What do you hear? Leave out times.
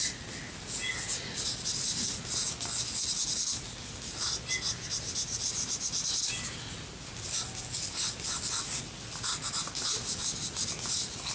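Pencil scratching across paper while sketching: faint, dry strokes in quick runs broken by short pauses.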